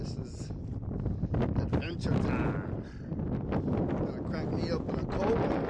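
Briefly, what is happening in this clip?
Strong wind buffeting the microphone, a steady low rumble.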